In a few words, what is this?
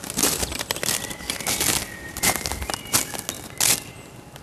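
footsteps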